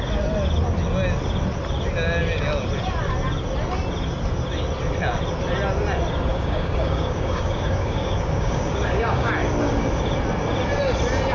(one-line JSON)
{"title": "Tamsui District, New Taipei City - Next to the woods", "date": "2016-08-19 18:53:00", "description": "Insect sounds, Traffic Sound, MRT trains through, Footsteps, Bicycle sound\nZoom H2n MS+XY +Sptial Audio", "latitude": "25.17", "longitude": "121.45", "altitude": "12", "timezone": "Asia/Taipei"}